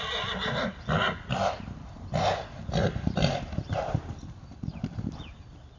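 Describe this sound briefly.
Trakehner mare galloping and bucking loose on sand.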